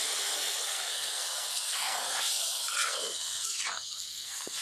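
Water added to okra frying in hot oil in an iron kadai: a loud sizzling hiss that fades gradually as the pan's contents settle toward a simmer.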